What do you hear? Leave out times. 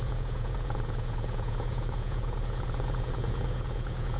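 Single-engine Cessna 172RG Cutlass's four-cylinder Lycoming engine and propeller running steadily at low taxi power, heard from inside the cockpit as a deep, even drone.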